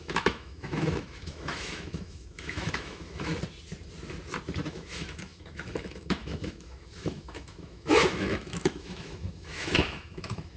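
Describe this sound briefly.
Irregular rustling, clicks and light knocks of things being handled close to the microphone.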